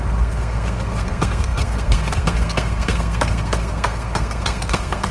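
A run of sharp, irregular clicks that come faster and louder toward the end: a deck of tarot cards being shuffled and handled.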